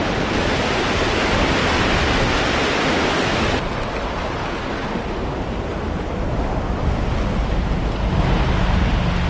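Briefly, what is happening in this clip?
Mountain brook water rushing down a granite chute into a plunge pool: a loud, steady wash of white water.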